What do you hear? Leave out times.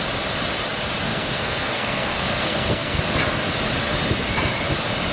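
Steam hissing steadily from the standing steam locomotive 3801, a C38 class 4-6-2 Pacific, escaping around its front cylinders and from above the boiler.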